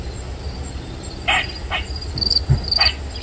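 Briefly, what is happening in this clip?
Eastern gray squirrel crying: a few short sharp ticks early.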